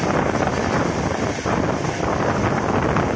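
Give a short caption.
Wind rushing over the microphone at the open window of a moving passenger train coach, mixed with the coach's steady running noise on the track.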